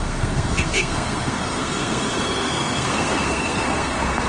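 Tour coach driving through deep floodwater: a steady rush of water churned and thrown off its wheels, over the vehicle's running noise. Two short clicks come about a second in.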